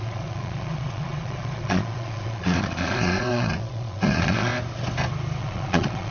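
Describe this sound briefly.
Mitsubishi L300 4x4 van's 2.4-litre 16-valve petrol engine running steadily at low revs while it crawls over sandstone rock ledges. Repeated knocks and scrapes come from the van on the rock.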